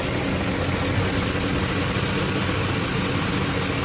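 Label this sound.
truck engine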